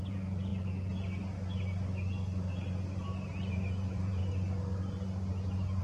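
A steady low motor hum runs throughout, the loudest sound, with songbirds singing rapid, high chirping phrases over it.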